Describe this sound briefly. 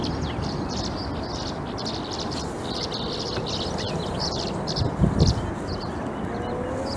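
Many small birds chirping in quick, overlapping calls over a steady outdoor background hiss.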